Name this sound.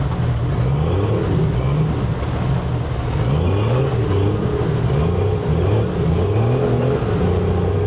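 vehicle engine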